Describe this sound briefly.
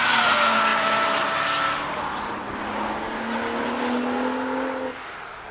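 BMW 4 Series Coupe driven hard in several passes that swell and fade, its engine revving up and dropping in pitch through gear changes, with tyres squealing at times.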